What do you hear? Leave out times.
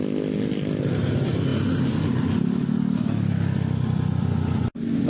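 Motorcycle engines on a road: a steady engine drone.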